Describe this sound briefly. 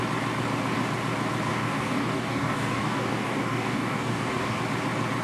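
Semi tractor's diesel engine idling steadily.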